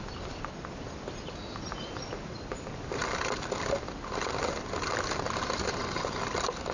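A small animal rummaging in sunflower seeds in a wooden feeder. For about four seconds, starting around two and a half seconds in, there is rustling with quick clicks of seeds and hulls, and one sharper tick near the end.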